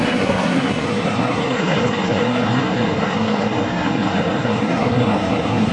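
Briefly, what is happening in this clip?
John Deere 850K crawler dozer's diesel engine running steadily under load as the dozer pushes a blade-load of sandy dirt, a loud drone with a held, unchanging pitch.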